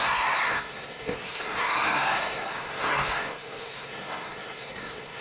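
Rubbing and scraping from a 3.5-inch hard drive being shifted in its plastic external enclosure: three soft scrapes, each about half a second long, with a few small clicks, over a steady hiss.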